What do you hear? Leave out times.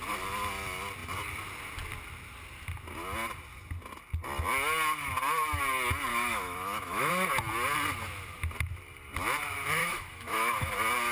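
Motocross bike engine revving hard again and again, its pitch climbing through each gear and dropping at the shifts, with a few short dips where the throttle is shut off. Wind rushes over the helmet-mounted camera.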